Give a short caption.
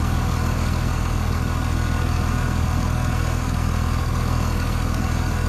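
Dodge Ram's 5.9 L Cummins turbo diesel idling steadily at about 800 RPM, driving a belt-driven York 210 air compressor that is pumping the onboard air tank back up to pressure.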